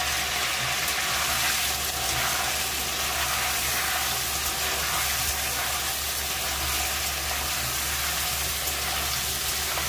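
Yam cubes frying in hot mustard oil in a steel kadhai, a steady sizzle, while a metal spatula stirs them.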